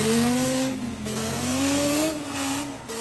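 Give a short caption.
Several demolition derby SUVs' and vans' engines revving up and down at once as they maneuver and ram, with occasional sharp bangs of impacts.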